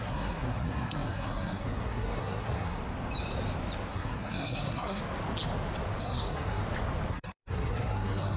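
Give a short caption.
Steady low rumble of wind and water around a boat, with short high bird chirps scattered throughout.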